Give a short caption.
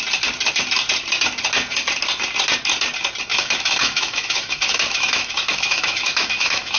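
Hydraulic bottle jack of a bed-mounted shop crane being pumped by hand with a short handle, raising the boom.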